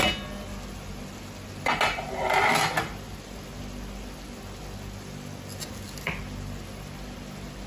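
A metal pan lid clanking as it is lifted off a frying pan and set down. There is a sharp knock right at the start and a louder clatter of metal about one and a half seconds in, followed by a couple of light taps.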